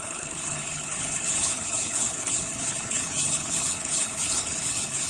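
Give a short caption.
A motor-driven cast-iron ice-shaving machine runs steadily with a constant hum while its blade grinds a block of ice into shaved ice.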